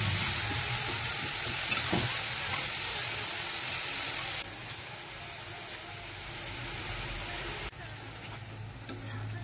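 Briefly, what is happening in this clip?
Button mushrooms dropped into hot oil in a metal wok, sizzling loudly at once.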